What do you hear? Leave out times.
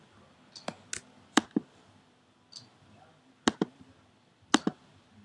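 Computer mouse clicking, about ten sharp clicks mostly in quick pairs, as mesh faces are selected one by one. A brief soft rustle comes before the first clicks.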